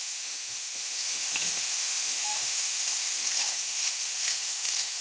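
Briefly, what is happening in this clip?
Pork pieces sizzling in a hot cast-iron skillet.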